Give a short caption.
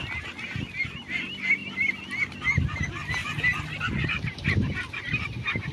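A large flock of young ducks calling all at once: a dense, continuous chatter of short overlapping quacks.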